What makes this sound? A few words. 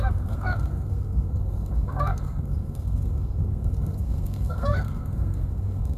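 goose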